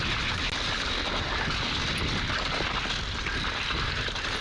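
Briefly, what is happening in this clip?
Mountain bike descending rocky dirt singletrack: tyres rolling and crunching over dirt and stones, with frequent knocks and rattles from the bike over rough ground, and wind rushing over the action camera's microphone.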